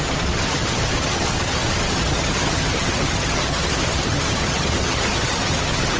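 Amplified electrical noise of a plastic-cased silicon transistor's collector current: a steady hiss, heaviest in the lows, with a short drop in level just before five seconds in. This transistor shows popcorn noise (random telegraph noise), its current jumping at random between discrete levels.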